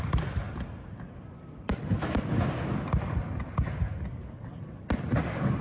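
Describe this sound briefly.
A distant fireworks display heard from across a river: aerial shells bursting in about a dozen sharp bangs, some in quick pairs, each trailing off in a fading echo.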